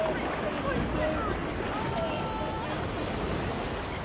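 Breaking surf and wind buffeting the microphone, a steady rushing wash, with brief distant children's voices calling out over it.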